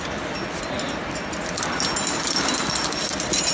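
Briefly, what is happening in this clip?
Rack of metal climbing gear (cams and carabiners) on a climber's harness jangling and clinking as she moves up the rope.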